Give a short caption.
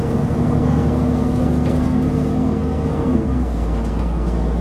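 Interior sound of an Alexander Dennis Enviro400 double-decker bus: the diesel engine idles low at a stop.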